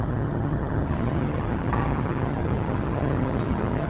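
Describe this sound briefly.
Steady low rumble of city traffic, with a couple of faint clicks.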